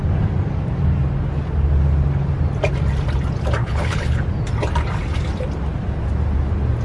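Wood fire burning in a clay stove's firebox: a steady low rumble, with a cluster of crackles and pops from the burning wood about two and a half to five and a half seconds in.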